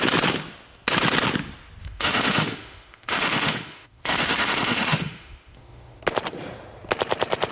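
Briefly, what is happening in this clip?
Suppressed short-barrelled AR rifle in 300 Blackout, firing subsonic rounds through a Rugged Razor 7.62 suppressor in about eleven short fully automatic bursts of several rapid shots each. Each burst trails off in a short echo.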